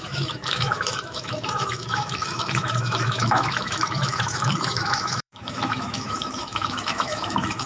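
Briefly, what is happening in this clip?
A metal ladle scooping thick chicken gravy out of a kadai and pouring it into a steel bowl: wet slopping and pouring, with light clinks of the ladle against the pans.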